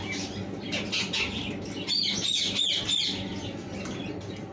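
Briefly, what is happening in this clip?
Lovebirds pecking at and tearing a green leafy vegetable: a busy run of quick, crisp crackles and rustles of the leaf.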